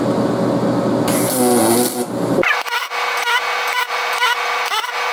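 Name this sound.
MIG welder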